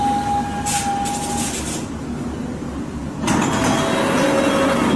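London Underground S-stock train drawing to a stop at the platform: a steady motor whine fades out about one and a half seconds in, with short hisses of air. About three and a half seconds in, a sudden louder burst starts with beeping tones as the doors are released.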